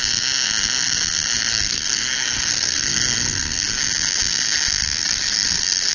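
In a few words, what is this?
welding arc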